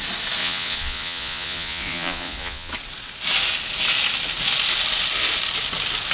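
Steaks sizzling and crackling on a hot grill. About three and a half seconds in, a louder hiss starts and holds, fitting water from a spray bottle hitting the hot coals and ashes to tame a flare-up.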